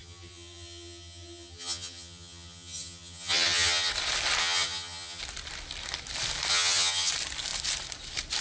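A cat's long, low meow sliding slowly down in pitch for about two seconds, then bouts of rustling and crunching, the loudest about three seconds in and another near the end.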